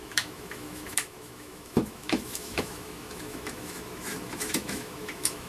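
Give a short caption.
Scattered clicks and taps as a cordless impact driver's plastic housing is handled and its case screws are taken out and set down, over a faint steady hum.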